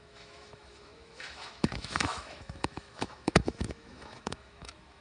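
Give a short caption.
A run of about a dozen sharp knocks and clicks.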